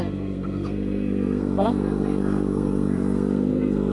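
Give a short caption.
Kawasaki ZX-6R's inline-four engine idling steadily, with brief voices over it.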